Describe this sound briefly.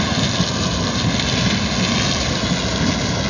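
Claas Lexion 780 TerraTrac combine harvester running under load while harvesting grain maize with its corn header: a loud, steady din of engine, threshing and crop intake.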